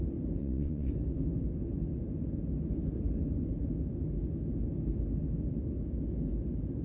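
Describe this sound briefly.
Steady low rumble inside the cabin of an Airbus A319-115 rolling on the ground: its CFM56 jet engines at low power and the wheels on the pavement, with no rise in pitch.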